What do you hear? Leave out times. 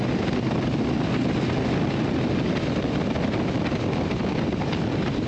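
Harley-Davidson Iron 883's air-cooled 883 cc V-twin running steadily through a Vance & Hines aftermarket exhaust at a cruise of about 45 to 50 mph, heard from the rider's seat with wind rushing over the microphone.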